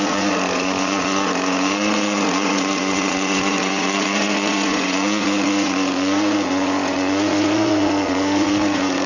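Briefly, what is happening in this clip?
Desert Aircraft DA-50, a 50cc single-cylinder two-stroke petrol engine, and its propeller on an RC aerobatic plane, running at steady high throttle while the plane hangs nose-up in a hover.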